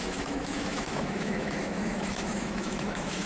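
Soft footsteps through grass and dry leaves, heard as small irregular ticks and crackles, over a faint low hum.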